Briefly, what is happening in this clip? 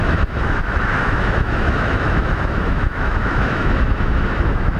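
Airflow rushing past an onboard camera on an electric model motor-glider, with the motor off.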